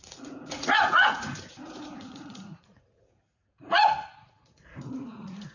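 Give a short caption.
Two small dogs barking at play: four bursts of sharp barks.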